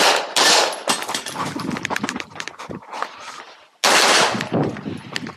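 Pistol shots fired close by during an IPSC stage: two shots in quick succession near the start and two more about three and a half seconds in, with smaller clicks and knocks between.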